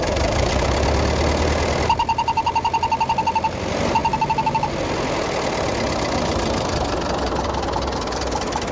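1915 Dodge Brothers four-cylinder engine running, with a Buell explosion whistle sounding twice: a rapid pulsing whistle for about a second and a half, then again briefly. Each pulse is a compression stroke forced through the whistle's metered orifice from the cylinder it is screwed into.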